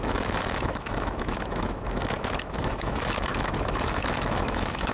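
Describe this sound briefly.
Mountain bike rattling and knocking over a rough dirt singletrack, with many sharp clicks, and wind buffeting the handlebar-mounted camera's microphone as a constant rumble.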